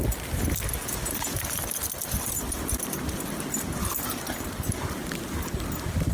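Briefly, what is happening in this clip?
Three dogs play-wrestling in deep snow: irregular scuffling and thuds of paws and bodies in the snow, with gusts of wind buffeting the microphone.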